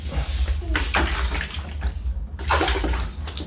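Wet 2000-grit sandpaper scrubbing by hand over a plastic car headlight lens in uneven strokes that stop near the end. This is the final fine-sanding stage for taking the yellowing off the lens.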